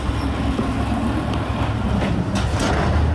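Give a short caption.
Garbage truck's diesel engine running with a steady low drone, broken by a series of sharp clanks and bangs.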